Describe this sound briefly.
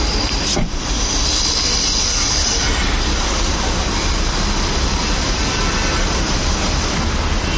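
A steady low rumble and hiss of street noise.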